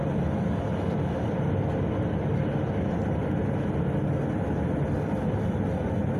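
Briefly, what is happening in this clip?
Interior of a PAZ-32054 bus under way: the ZMZ-5234 V8 petrol engine running with steady road noise through the cabin.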